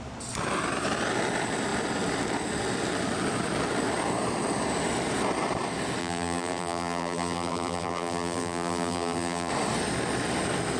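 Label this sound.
blowtorch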